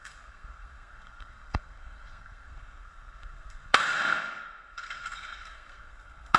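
Two gunshots on an indoor shooting range, about two and a half seconds apart, each a sharp crack followed by a short echo in the range, with a light click about two seconds in.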